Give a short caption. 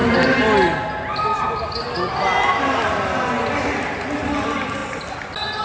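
Sounds of a live basketball game in a large gym: the ball bouncing on the hardwood court, with voices calling and shouting throughout.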